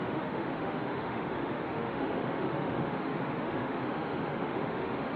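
Steady, even hiss of background noise with no distinct events, no louder or softer across the stretch.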